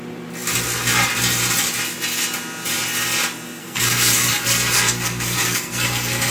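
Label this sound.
microwave oven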